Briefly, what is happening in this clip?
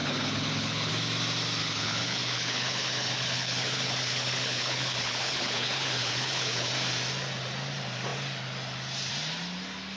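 Modified pulling tractor's engine running at full power under load as it drags the brake sled.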